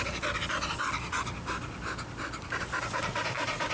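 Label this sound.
dog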